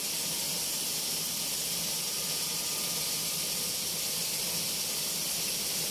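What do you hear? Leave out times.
Motor-driven flour mill machinery (an electric motor turning a centrifugal blower/grinder housing) running steadily. It makes a loud, even, high-pitched rushing hiss that does not change.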